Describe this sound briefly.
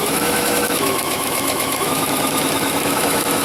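Electric sewing machine stitching a seam.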